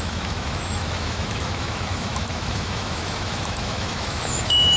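Outdoor ambience: a steady low rumble with a noise haze, faint short high chirps and a few clicks. A steady high-pitched beep starts near the end.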